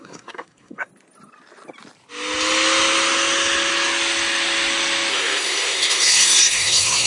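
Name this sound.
power tool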